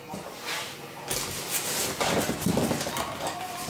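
Handling noise: cardboard rustling and a few hollow knocks, the sharpest about two and a half seconds in.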